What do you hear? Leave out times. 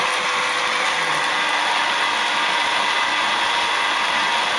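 Hurom slow juicer running steadily, its motor and auger whirring as it presses vegetables into juice.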